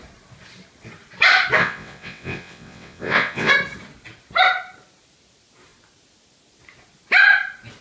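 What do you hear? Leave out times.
Small dog barking in play.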